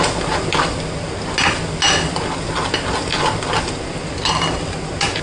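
A spoon stirring and beating thick semolina batter in a glass bowl, with faint, irregular clinks and taps of the spoon against the bowl's side.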